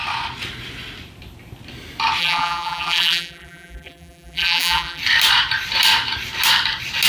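LEGO Mindstorms EV3 robot dinosaur's motors and plastic gears running in two short whirring bursts, then about six sharp mechanical clacks, roughly two a second.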